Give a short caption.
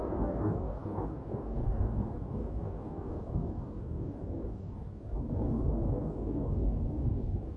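Loud thunder.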